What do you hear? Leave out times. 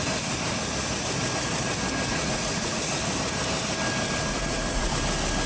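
Helicopter running with its rotor turning.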